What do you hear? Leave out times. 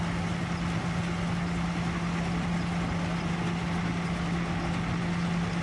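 Ködel & Böhm threshing machine running steadily at work, with a tractor engine running alongside it: a constant low hum at one unchanging pitch over a busy mechanical rattle.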